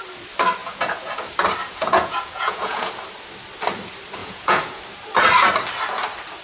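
Metal slotted spatula scraping and clicking against an aluminium frying pan while lifting and flipping a pancake, with one sharper knock a little under four and a half seconds in.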